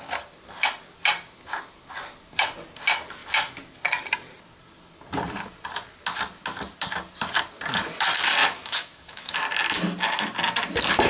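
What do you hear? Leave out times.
Metal parts of a Graco airless sprayer's ProConnect pump clicking, clinking and knocking as the pump is unlatched, twisted off and swapped by hand.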